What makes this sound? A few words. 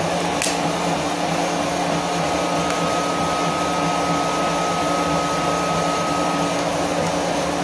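machine hum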